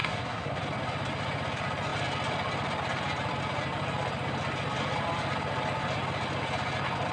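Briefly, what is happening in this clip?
Engine of a homemade circular sawmill running steadily, its big blade spinning free.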